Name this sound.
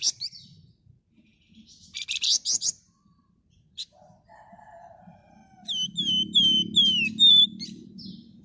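songbird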